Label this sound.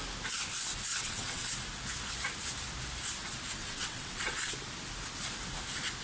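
polishing pad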